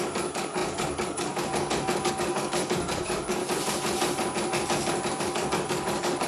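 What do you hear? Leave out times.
CNY E900 portable computerized embroidery machine stitching out a design: rapid, even needle strokes over a steady motor hum.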